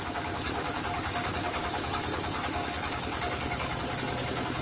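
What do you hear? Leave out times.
Stationary single-cylinder diesel engine running steadily and driving a circular saw that rips waru wood boards.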